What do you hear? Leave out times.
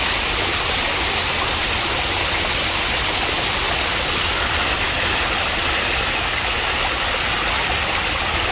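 Steady rush of running water from a small woodland stream and waterfall.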